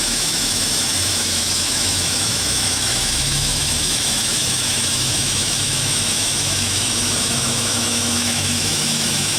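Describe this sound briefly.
TIG welding arc hissing steadily, with a thin, steady high whine over it.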